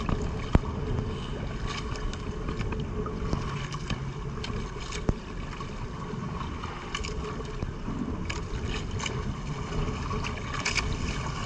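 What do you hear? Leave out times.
A small outrigger fishing boat at sea: a steady mechanical hum under wind on the microphone and splashing water.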